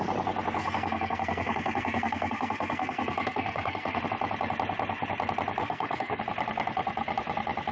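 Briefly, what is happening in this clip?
Kawasaki EX-4 parallel-twin motorcycle engine idling steadily through its twin exhausts.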